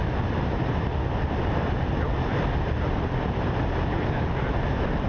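Steady low rush of wind and engine drone from a Diamond DA40 light propeller aircraft in flight, muffled as picked up by a camera mounted on the wing.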